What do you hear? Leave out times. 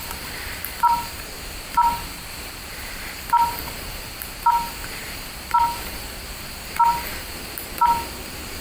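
Nokia 3806 key-press tones: short, separate beeps, one per key press as the menu is scrolled, at an uneven pace and sometimes two in quick succession.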